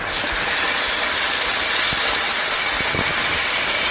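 Beef burger patty sizzling in hot oil in a frying pan, a steady hiss that sets in just after the start.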